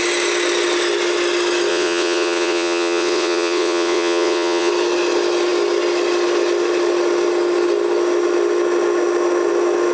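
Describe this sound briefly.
A shop vacuum hooked to a Bosch table saw's dust hose runs with a steady hum and hiss.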